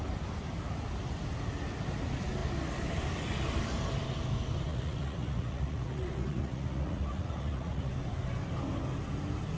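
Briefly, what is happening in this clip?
Steady low outdoor background rumble.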